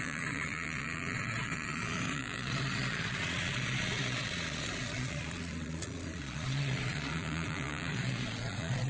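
Longboard wheels rolling over coarse asphalt: a steady rumble with a low hum, swelling and easing a few times.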